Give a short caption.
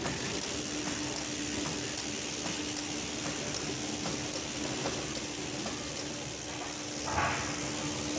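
Delta Systems flow wrapping machine running, with film feeding off its roll: a steady hiss over a low hum, with light regular clicks.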